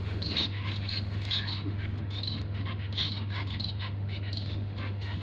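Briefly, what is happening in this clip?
A flock of zebra finches calling continuously, many short chirps overlapping one another, with a steady low hum underneath.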